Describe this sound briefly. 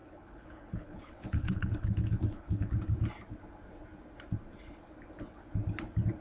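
Computer keyboard typing in bursts of rapid keystrokes.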